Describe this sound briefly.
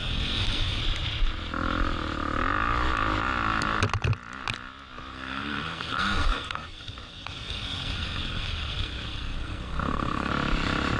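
Dirt bike engine revving up and down repeatedly through the gears, heard from a helmet-mounted camera.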